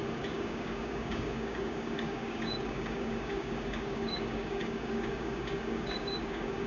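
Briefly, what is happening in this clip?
Multifunction copier humming steadily while its touch panel gives about ten short high beeps as keys are pressed.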